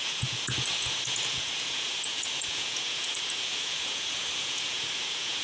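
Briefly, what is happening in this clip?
Typing on a laptop keyboard.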